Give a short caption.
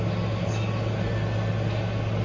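A steady low hum, even in level throughout.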